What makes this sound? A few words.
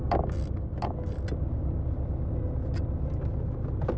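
ratchet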